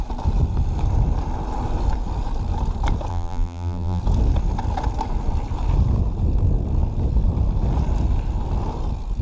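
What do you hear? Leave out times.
Mountain bike riding down a dirt singletrack: a steady low rumble of tyre and wind noise on the camera, with the bike rattling over the rough trail and an occasional light click.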